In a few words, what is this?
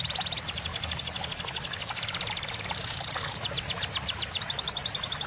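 birdsong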